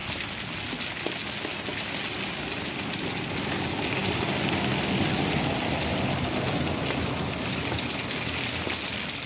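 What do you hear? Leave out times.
Light rain falling steadily: a continuous hiss of drops on the wet street.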